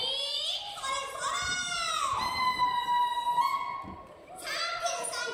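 A high-pitched, childlike character voice speaking over the stage show's loudspeakers, drawing out one syllable for about a second near the middle.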